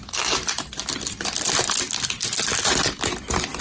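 A Yu-Gi-Oh booster pack's foil wrapper being torn open and crinkled by hand, a continuous run of crackling rips and rustles.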